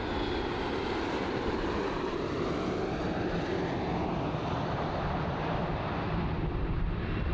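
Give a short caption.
McDonnell Douglas MD-82 airliner flying low on landing approach, its two rear-mounted Pratt & Whitney JT8D turbofans running.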